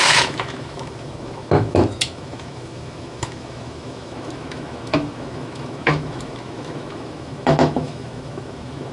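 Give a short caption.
Cooking at a stove.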